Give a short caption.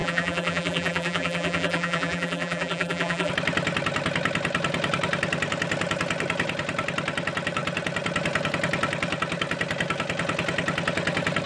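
Small wooden fishing boat's engine running steadily under way, with a fast, even chugging.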